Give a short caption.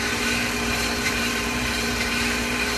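Film projector running with a steady motor whir and a few fixed tones that do not change.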